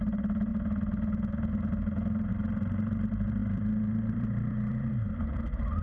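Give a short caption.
KTM Duke 390 single-cylinder motorcycle engine running under way, heard from the bike itself.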